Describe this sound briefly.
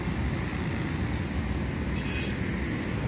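Road traffic on a busy street.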